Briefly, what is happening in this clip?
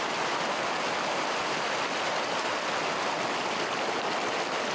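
Rushing stream pouring over rocks: a loud, steady wash of fast-flowing water.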